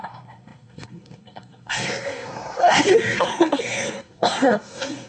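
A person coughing in harsh, rough bursts: a long fit starting about one and a half seconds in, a shorter one just before the end, and another at the very end.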